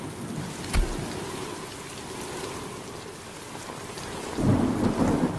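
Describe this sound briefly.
Steady rain falling, with rolls of thunder.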